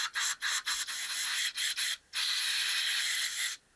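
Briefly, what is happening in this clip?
Aerosol spray-paint can hissing in many short passes, with brief breaks between strokes, as paint goes onto an outboard motor's top cowl.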